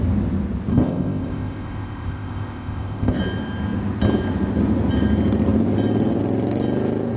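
Distant MBTA EMD GP40MC diesel locomotive approaching with a commuter train, heard as a steady low rumble. From about three seconds in, a thin high ringing tone comes and goes above it.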